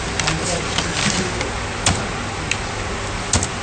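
Steady low background hum with a few short, sharp clicks scattered through it, two of them close together near the end.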